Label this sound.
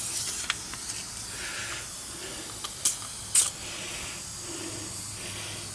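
tire inflator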